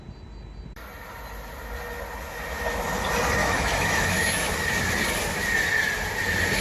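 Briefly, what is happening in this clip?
LNER Azuma express train passing close at speed.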